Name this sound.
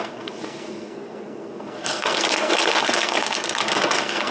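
plastic bag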